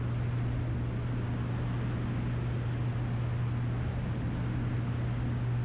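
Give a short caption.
Piper Turbo Saratoga's propeller and turbocharged six-cylinder Lycoming engine running steadily in flight: a loud, even drone with a strong low hum and no change in pitch.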